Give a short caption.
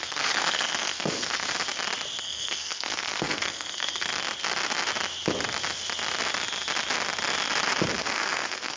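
Fireworks going off: dense, continuous crackling over a steady high hiss.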